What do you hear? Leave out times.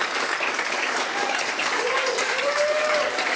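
Audience applauding steadily.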